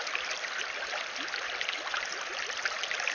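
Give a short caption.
Steady aquarium bubbling: a continuous stream of small air bubbles rising and gurgling through water, even in level throughout, with no firework bangs.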